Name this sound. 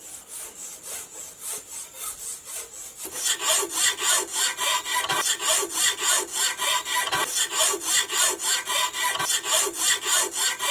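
file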